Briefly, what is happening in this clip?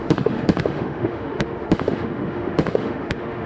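A 30 mm consumer firework cake (CGFP-555) firing shot after shot: a quick, uneven run of sharp pops and bangs as shells launch and burst.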